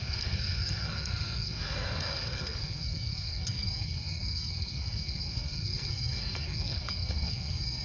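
Crickets chirring in a steady high trill, over a steady low rumble, with a few faint clicks.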